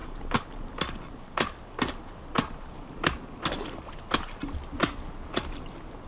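Steel ice spud bar chopping a hole through lake ice: repeated sharp strikes, about two a second.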